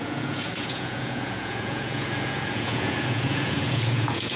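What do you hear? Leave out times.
A knife cutting raw potato into cubes in a bowl of water, a few soft ticks.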